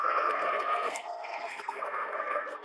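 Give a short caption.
A Carlton radial drill's twist drill cutting into a 4140 prehard steel bar.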